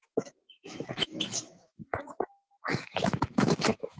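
A scatter of short pops and knocks, densest in a quick cluster near the end.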